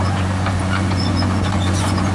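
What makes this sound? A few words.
diesel engine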